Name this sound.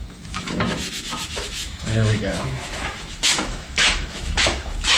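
wood fire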